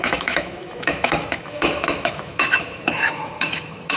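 Metal spoon stirring a mix of beaten egg and minced pork in a ceramic bowl, clinking irregularly against the bowl's sides many times.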